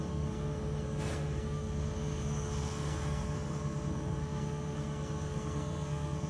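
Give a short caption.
A steady mechanical hum at a fixed pitch, with a thin high whine wavering in pitch above it and a few faint clicks.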